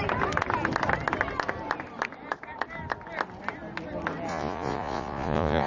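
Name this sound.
clapping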